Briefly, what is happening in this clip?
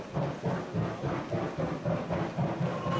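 Steam locomotive at work.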